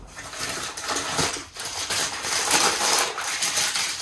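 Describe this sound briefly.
A few light rustles and taps.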